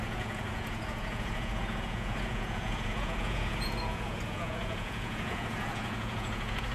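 Steady outdoor background noise with a continuous low hum like an engine running, and faint voices mixed in.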